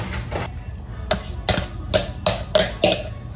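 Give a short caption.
Cooked macaroni being mixed in a plastic mixing bowl with a spoon and by hand: scattered clicks and knocks of the spoon against the bowl, cheese tipped in, and a liquid of beaten egg and milk poured over the pasta.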